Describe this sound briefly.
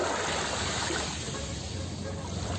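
Small sea waves washing in and out over a pebble beach.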